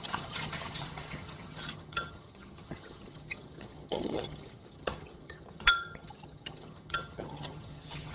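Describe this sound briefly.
Eating sounds at a dinner table: scattered clicks of chopsticks and spoons against ceramic bowls.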